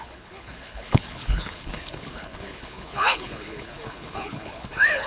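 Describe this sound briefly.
Children running on a grass rugby field.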